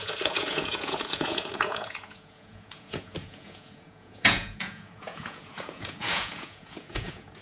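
Boiling water poured from a metal kettle into a rice cooker's inner pot, the stream thinning and stopping about one and a half seconds in. Scattered light knocks and clicks follow, with one sharp knock near the middle.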